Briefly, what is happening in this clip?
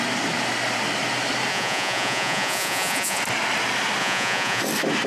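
Steady, rushing rumble of jet aircraft passing high overhead.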